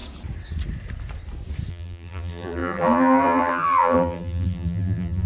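A Sahiwal cow mooing once, a single call of about a second and a half, about three seconds in, that rises in pitch and then falls away, over a steady low background rumble.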